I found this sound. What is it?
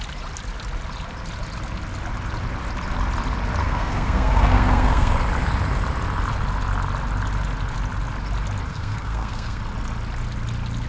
Soundscapes > Urban
250725 09h11 Albi Fountain South of Cathedral OKM1
Subject : Facing south, back to the road. Date YMD : 2025 July 25 Location : Albi 81000 Tarn Occitanie France. Soundman OKM1 Binaural in ear microphones. Weather : Light grey sky (with small pockets of light). A few breezes About 16°c Processing : Trimmed and normalised in Audacity.
in-ear-microphones, grey-sky, Tarn, Friday, fountain, City, OKM-I, in-ear, Soundman, Binaural, France, 2025, Occitanie, 81000, Tascam, Morning, July, OKM1, Albi, FR-AV2, water, field-recording